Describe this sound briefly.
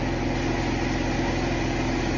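A steady, unchanging hum that keeps the same level throughout, with no knocks or breaks.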